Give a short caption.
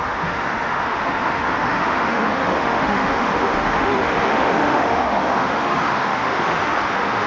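Road traffic: cars driving along the street toward and past the microphone, a steady noise of tyres and engines that swells as each car comes close.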